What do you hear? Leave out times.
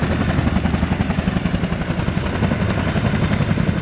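Boeing CH-47F Chinook tandem-rotor helicopter running on the ground as it taxis: its rotor blades beat in a rapid, steady chop under the even whine of its two turboshaft engines.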